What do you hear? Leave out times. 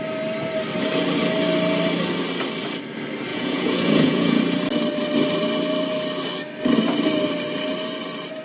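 Lathe tool cutting into a large, charred wooden log spinning on a wood lathe: a continuous rough scraping and tearing of wood as shavings peel off.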